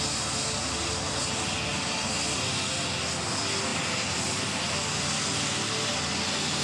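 ADAC rescue helicopter running on the ground, a steady turbine whine over the rotor noise, unchanging in level.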